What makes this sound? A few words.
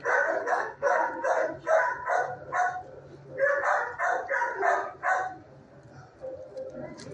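dog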